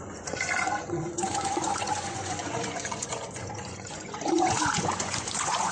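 Cow-dung slurry flowing through a PVC pipe into a biogas digester, with a sharp thump about four and a half seconds in, after which the rush of liquid grows louder.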